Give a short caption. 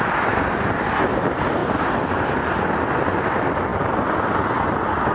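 Steady, loud wind rush on the microphone of a camera riding on a bicycle.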